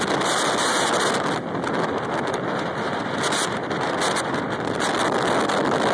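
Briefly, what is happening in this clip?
Strong storm wind buffeting the phone's microphone over heavy surf breaking on a rocky shore.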